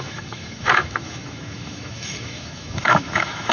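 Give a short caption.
A few sharp knocks and slaps.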